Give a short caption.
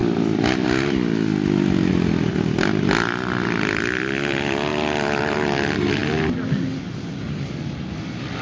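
Motocross dirt bike engines revving, their pitch climbing and falling again and again.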